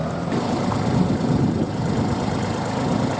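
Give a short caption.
Small tractor engines running in deep mud.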